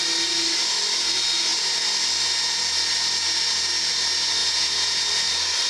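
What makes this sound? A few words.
electric drill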